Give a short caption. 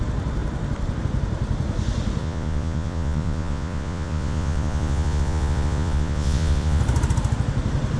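Royal Enfield Classic 350's single-cylinder engine running at low speed in dense traffic, with city buses running alongside. Several short hisses from the buses' air brakes cut through now and then.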